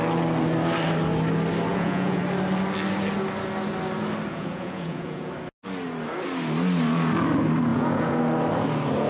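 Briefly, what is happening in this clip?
Several Alfa Romeo and Fiat saloon racing cars' engines running hard as they pass through the corners, their pitch climbing and dropping again and again with acceleration, gear changes and braking.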